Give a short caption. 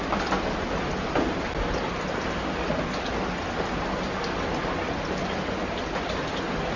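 Steady rain falling on the leaves of garden shrubs: a dense, even patter of drops striking the leaves.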